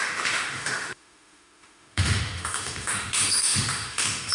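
Table tennis rally: the ball clicks in quick succession off the bats and the table, with short high shoe squeaks on the hall floor. The sound cuts out to silence for about a second a little after the start.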